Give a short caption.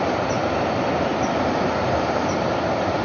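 Steady rushing roar of whitewater river rapids heard from the valley side.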